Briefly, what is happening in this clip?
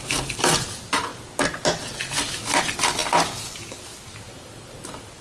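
Mini Phillips screwdriver clicking and scraping against the screws and plastic bottom cover of a laptop: a long run of light, sharp clicks and taps.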